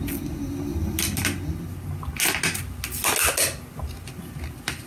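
A handful of short clicks and rustles in irregular clusters, the loudest cluster a little past halfway.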